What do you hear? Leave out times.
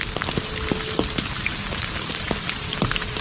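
Steady rain falling on a puddle and wet leaves: an even hiss with irregular sharp plinks and drips of single drops hitting the water.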